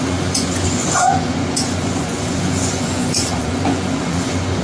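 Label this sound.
spatula and pan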